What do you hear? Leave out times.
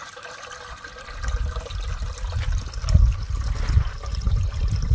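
Water from a garden hose running into a metal cooking pot as it is filled and rinsed, with knocks and clanks of the pot being handled.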